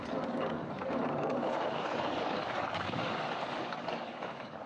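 Brick walls and roof of a building breaking up and crashing down under a Caterpillar 345CL excavator's bucket: a dense rumble of crunching, falling masonry with many cracks, heaviest in the middle and ending with a sharp crack, the excavator's engine running underneath.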